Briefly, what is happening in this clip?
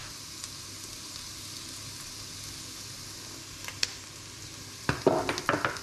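Diced onion and green pepper sizzling in a frying pan, a steady hiss throughout.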